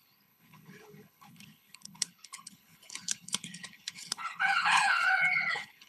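A rooster crowing once, loudly, for over a second about four and a half seconds in. Before it come a few sharp clicks of scissors snipping small roots.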